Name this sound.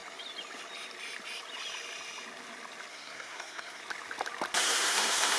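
water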